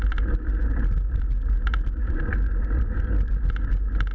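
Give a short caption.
Steady low rumble of wind buffeting the microphone of a camera mounted on a mountain bike, with the tyres rolling over a gravel dirt track on a climb.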